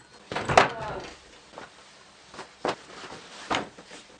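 Handling sounds on a wooden desk: a short scuffing knock about a second in, then several sharp knocks spaced apart, as objects are picked up and set down.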